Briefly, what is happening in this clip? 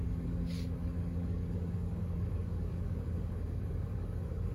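Steady road rumble and engine drone heard inside a moving car.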